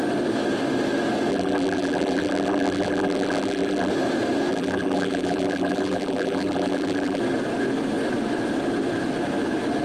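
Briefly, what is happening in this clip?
Workshop heater running: a steady, unbroken noise with a faint steady whine on top.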